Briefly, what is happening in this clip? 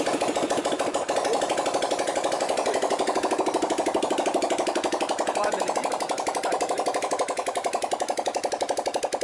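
BSE J1 supermoto's single-cylinder four-stroke engine running on its first start after a top-end rebuild, with a fast, steady firing beat.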